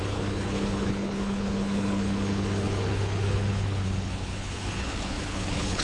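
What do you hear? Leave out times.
Jump plane's engine and propeller droning steadily inside the cabin, mixed with wind rushing through the open door.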